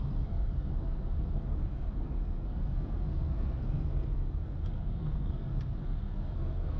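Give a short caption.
Dense city traffic heard from a slow-moving vehicle: a steady low rumble of engines and road noise.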